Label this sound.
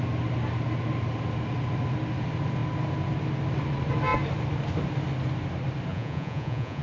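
bus engine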